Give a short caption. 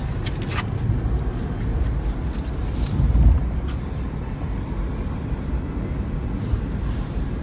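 Road and engine noise of a Toyota Roomy heard from inside its cabin while driving.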